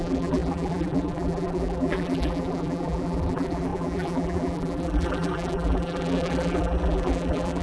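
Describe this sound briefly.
Steady rush of moving water, with wind noise on the microphone.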